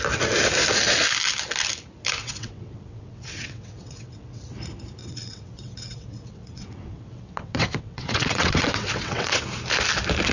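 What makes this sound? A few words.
food packaging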